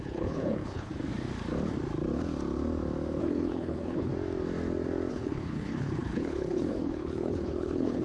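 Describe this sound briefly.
Off-road motorcycle engine running along a dirt trail, its pitch rising and falling as the throttle is worked, with the bike rattling over rough ground and a couple of sharp knocks.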